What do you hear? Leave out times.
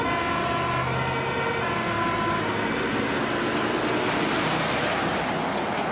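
Fire engine's two-tone siren alternating steadily between a high and a low pitch as the truck approaches.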